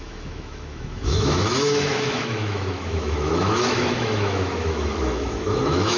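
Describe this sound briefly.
BMW F80 M3's twin-turbo straight-six running through an ARMYTRIX valved aftermarket exhaust: it idles steadily.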